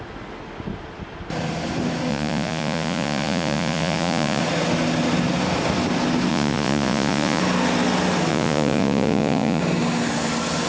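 First TransPennine Express diesel multiple unit's underfloor engines running under power as the train pulls away from the platform, a steady low drone that builds slightly then eases. Wind noise on the microphone comes before it starts, about one and a half seconds in.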